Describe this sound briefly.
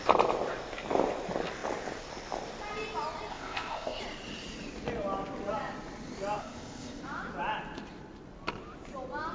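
Curling-arena ambience: indistinct voices of players talking on the sheets, with occasional sharp knocks scattered through.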